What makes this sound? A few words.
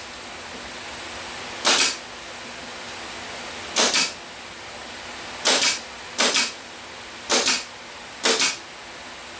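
nail gun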